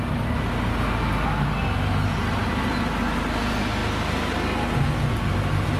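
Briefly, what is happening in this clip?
Passenger coaches rolling slowly past along a station platform: a steady low rumble and hum from the wheels and running gear.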